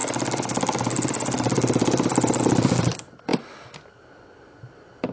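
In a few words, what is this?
impact driver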